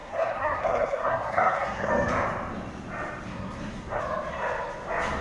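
Dogs barking and yipping, a string of short irregular calls.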